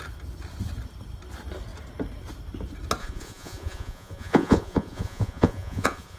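Hands kneading a stiff, crumbly maida dough in a steel bowl: soft pressing and rubbing noises with scattered light taps against the metal, a few louder knocks about four and a half and five and a half seconds in.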